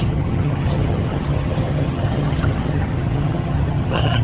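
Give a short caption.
Brown tabby cat calling while being stroked.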